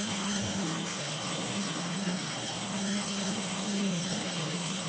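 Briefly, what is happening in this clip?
F371 soft-forming edgebanding machine running, a steady drone with a low hum.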